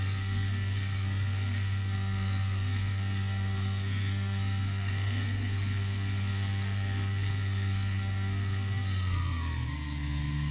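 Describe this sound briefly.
Electric motor and propeller of a Skywalker 1900mm FPV plane running steadily in flight, with wind rushing past.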